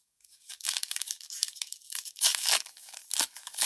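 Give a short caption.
The crimped foil wrapper of a 2023 Topps Heritage baseball card pack being torn open by hand, crackling and crinkling.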